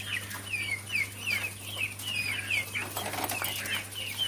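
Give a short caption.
A pen of quails chirping.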